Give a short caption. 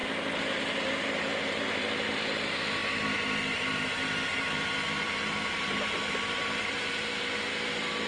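Kubota B3030 compact tractor's three-cylinder diesel engine running steadily under load, driving a front-mounted snowblower, with the steady rushing hiss of the blower throwing snow over the engine note.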